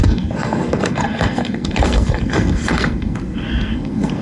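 Small plastic Play-Doh rolling pin rolled back and forth over dough on a plastic tray, giving a run of light clicks and taps that thins out after about three seconds.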